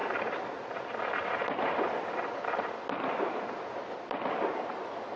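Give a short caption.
Aerial fireworks going off in steady succession.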